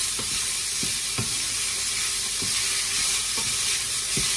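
Minced meat with onion and garlic sizzling in hot oil in a frying pan, with a wooden spatula stirring and scraping it in short strokes about twice a second over a steady hiss.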